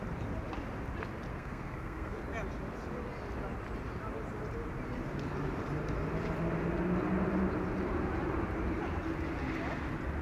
Schönleinstraße, Berlin, Deutschland - Soundwalk Schönleinstrasse
Soundwalk: Along Schönleinstrasse until Urbanstrasse
Friday afternoon, sunny (0° - 3° degree)
Entlang der Schönleinstrasse bis Urbanstrasse
Freitag Nachmittag, sonnig (0° - 3° Grad)
Recorder / Aufnahmegerät: Zoom H2n
Mikrophones: Soundman OKM II Klassik solo